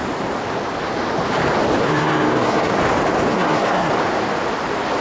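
Ocean surf washing on the beach, a steady hiss that swells suddenly about one and a half seconds in and then slowly eases.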